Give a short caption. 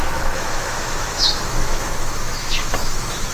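Wind buffeting the microphone.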